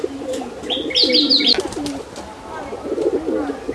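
Pigeons cooing continuously, several overlapping. About a second in, a small bird gives a quick run of high chirps.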